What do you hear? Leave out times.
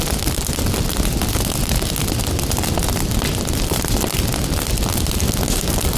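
Wood fire crackling: a dense run of small snaps and ticks with a few louder pops, over a steady low rumble.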